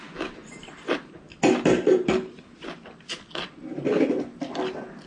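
A person eating noodles: short slurps as the noodles are sucked in, and chewing, in irregular bursts. The loudest cluster comes about one and a half seconds in, with another about three and a half seconds in.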